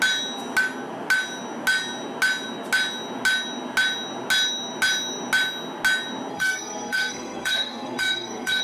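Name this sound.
hammer on anvil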